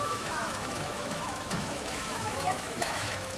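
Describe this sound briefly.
Batter frying on a large round flat griddle, sizzling steadily, while metal spatulas scrape and clink against the pan.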